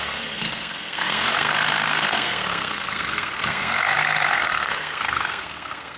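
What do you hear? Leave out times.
Electric jigsaw cutting through a cured fibreglass sheet.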